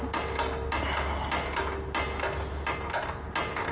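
Hand socket ratchet clicking in short, irregular strokes as bolts on a roof-rack load-bar clamp are tightened: sharp metallic clicks about two or three a second. A steady low hum runs underneath.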